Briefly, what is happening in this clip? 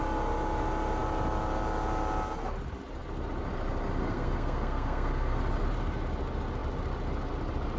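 MAN TGS 26.440 truck's diesel engine running while its hooklift's hydraulics move the arm.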